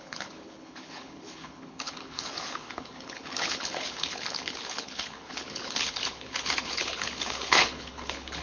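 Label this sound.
plastic bag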